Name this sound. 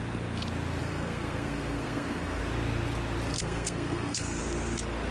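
lighter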